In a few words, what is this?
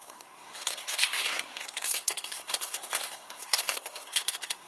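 roofing work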